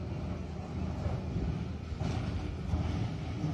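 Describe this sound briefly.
Excavator demolishing a building: its diesel engine runs steadily under a low rumble.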